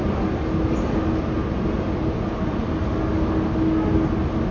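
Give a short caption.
Steady city background noise: a low rumble with a constant droning hum and no sharp events.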